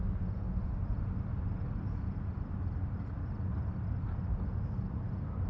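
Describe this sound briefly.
Steady low drone of marine diesel machinery from the passing towed cargo ship and its tugboats, with a faint, evenly pulsing high chirp over it.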